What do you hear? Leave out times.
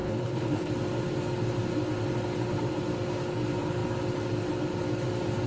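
Lathe running at a steady speed with a resin pen blank turning between centres: a steady motor hum with a couple of constant whining tones that never change pitch.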